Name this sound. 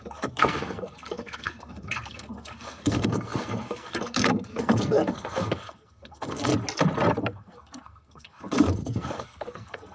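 fishing line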